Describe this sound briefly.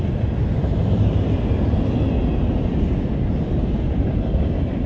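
Freight cars of a CSX manifest train rolling past: a steady, loud rumble of steel wheels on the rails.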